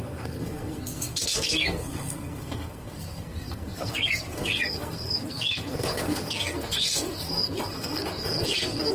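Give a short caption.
A group of lovebirds chirping with many short, high squeaks throughout.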